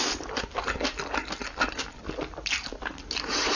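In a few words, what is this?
eating noodles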